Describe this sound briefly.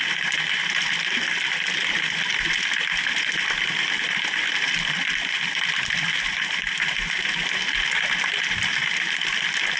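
Underwater sound picked up by a camera rig resting on the bottom beside a pier piling: a steady hiss with dense, irregular crackling clicks.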